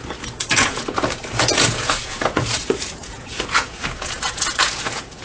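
A trading card pack being opened and its cards handled: the wrapper crinkling and tearing, with quick irregular rustles and clicks of cards sliding against each other.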